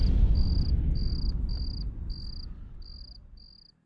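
Cricket chirping in an even rhythm, a short high chirp about every 0.6 seconds, as night ambience. Under it a low rumble fades away until it is almost gone near the end.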